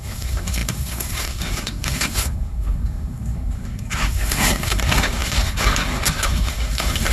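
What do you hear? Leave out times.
A cat licking its paw and washing its face: irregular crackly licking sounds over a steady low rumble.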